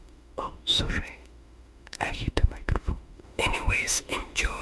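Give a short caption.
Close-microphone ASMR sounds with an empty glass jar: first a faint steady hum with two slow breathy swells.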